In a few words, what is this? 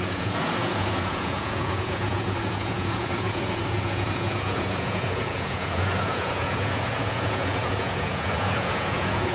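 truck engine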